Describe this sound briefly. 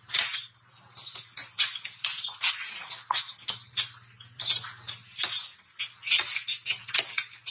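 Hoof knife paring a donkey's hoof: a fast, irregular run of sharp crunching and scraping strokes as the blade shaves away the hoof horn.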